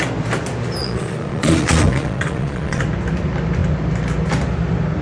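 A restroom door being handled: small clicks and two loud knocks in quick succession about one and a half seconds in, over a steady low hum.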